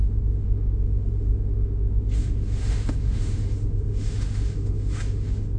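Honda Pilot's 3.5-litre V6 idling, a steady low rumble heard inside the cabin. A few light clicks and rustles come from the remote-start module and its wiring being handled.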